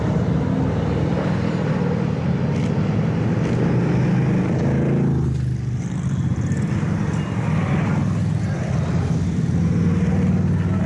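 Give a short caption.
Several large touring motorcycles running and pulling away one after another, their engines revving in waves as each passes close by.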